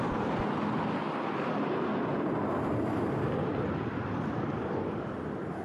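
Jet noise from an F-22 Raptor's twin Pratt & Whitney F119 turbofans on landing approach: a steady, dense rush that eases a little in the second half.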